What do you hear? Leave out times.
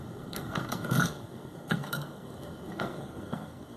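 Precision screwdriver working small screws out of a Zotac mini PC's metal chassis.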